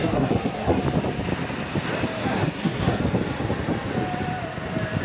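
Rough sea surf breaking and washing up the shore, mixed with strong wind buffeting the microphone.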